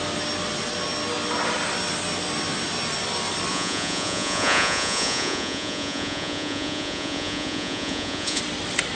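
Steady drone of workshop machinery: a motor hum with a high whine and a hiss over it. A louder swell of noise comes just before halfway, and a few sharp knocks come near the end.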